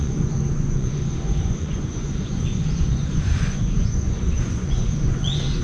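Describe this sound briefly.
Insects, likely crickets, keep up a steady high-pitched shrill without a break, over a low background rumble.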